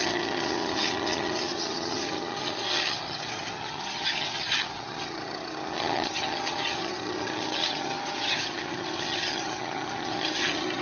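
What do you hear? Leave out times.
Backpack brush cutter's two-stroke engine running at high revs, its pitch wavering up and down as the blade cuts through weeds and brush, with frequent sharp ticks and crackles from the cutting. The operator takes the blade to be dull.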